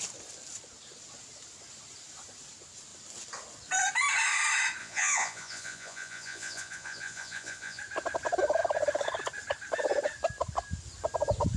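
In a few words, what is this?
rooster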